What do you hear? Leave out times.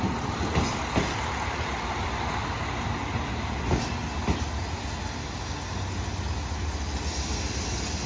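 KiHa 185 series diesel railcars rolling slowly into the station, the wheels clacking over rail joints in pairs that come further apart as the train slows, under a steady low diesel rumble.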